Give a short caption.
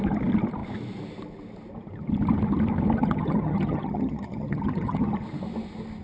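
Scuba regulator breathing heard underwater.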